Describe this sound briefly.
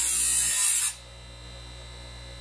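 Bench grinder grinding the sharp edges and burrs off a galvanized steel plate: a steady hiss of steel against the abrasive wheel over the grinder motor's hum.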